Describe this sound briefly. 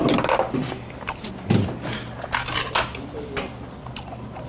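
Eating sounds of a man chewing raw fish (sashimi), with a few sharp clicks and knocks of tableware: chopsticks and a glass on the table.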